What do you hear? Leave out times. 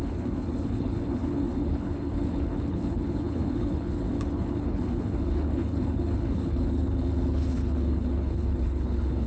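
6.1-litre HEMI V8 of a Dodge Challenger SRT-8 cruising at low revs in a high gear, heard from inside the cabin as a steady low rumble with road noise.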